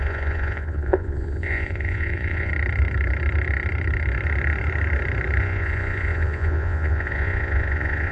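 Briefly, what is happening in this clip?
Bicycle freewheel hub buzzing with fast ticking while the bike coasts, cutting out briefly several times as the rider pedals. Wind rumbles on the helmet or bike camera microphone, and a few sharp knocks come from road bumps.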